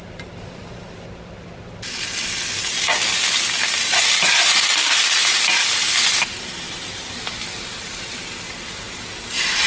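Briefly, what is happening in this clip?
Frying pan sizzling with a few sharp utensil clicks.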